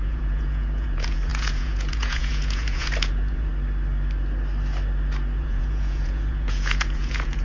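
Rustling and crinkling of a fabric dust bag and tissue paper as a small bag is slid out and unwrapped by hand, in two spells of handling: about a second in and again near the end. A steady low hum lies underneath.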